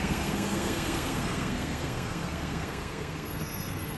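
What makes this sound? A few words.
traffic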